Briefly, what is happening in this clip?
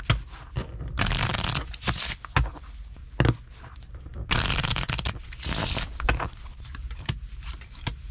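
Close-up handling noise: irregular clicks, knocks and scrapes.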